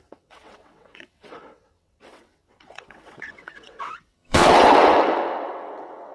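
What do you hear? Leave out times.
Footsteps crunching through dry fallen leaves.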